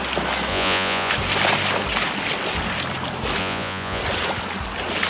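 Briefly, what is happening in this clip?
Boots wading through a shallow stream: water sloshing and splashing steadily with each stride.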